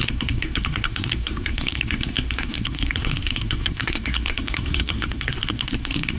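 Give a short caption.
Continuous typing test on a Mode SixtyFive 65% custom mechanical keyboard: a dense, steady stream of keystrokes. The board is built with lubed Konpeitou linear switches, Durock stabilizers, GMK Future Funk keycaps, a full POM plate, a polycarbonate top and an aluminum bottom, in the isolated top mount configuration.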